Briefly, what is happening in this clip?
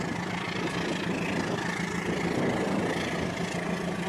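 Rail King remote-control toy train running on its plastic track, the motor and wheels giving a steady running clatter.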